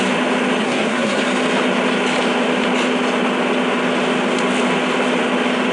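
A motor running steadily: a constant low hum under a loud, even rushing noise.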